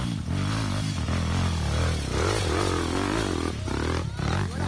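Dirt bike engine revving up and down under throttle on an enduro trail, with some clattering mixed in.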